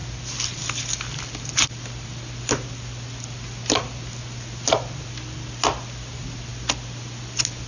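Fingers pressing and poking into a flat disc of slime, giving about eight sharp little pops and clicks, roughly one a second, starting about one and a half seconds in.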